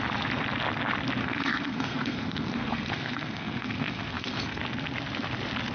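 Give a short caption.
Steady crackling and popping from cooking over heat.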